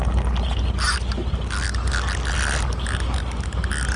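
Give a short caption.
Fishing reel ratcheting and clicking as the line is worked against a hooked fish on a hard-bent rod.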